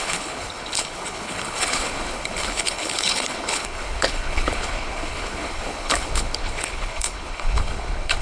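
Dry sticks and branches being laid and dropped onto a stone fire ring: a handful of sharp wooden clacks as they land on charcoal and each other, with a low rumble building near the end.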